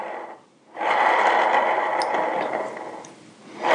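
A carbon arrow tipped with a Magnus Black Hornet broadhead spinning on an arrow spinner's rollers: a steady whirring rush, heard in two spins. The second starts about a second in and slowly dies away by about three and a half seconds. The arrow spins pretty good, a sign that the insert and broadhead run true.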